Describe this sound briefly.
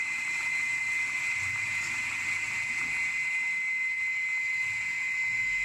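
Midea front-load washing machine filling: mains water hisses through the inlet valve and pours into the detergent dispenser drawer with a steady rush and a thin high whine.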